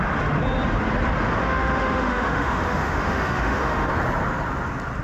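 Road traffic going by in a steady roar, fading away near the end.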